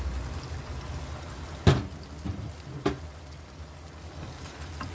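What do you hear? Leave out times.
Minced meat and onion frying in a pan as bottled tomato sauce is poured over it, with a steady low hum underneath.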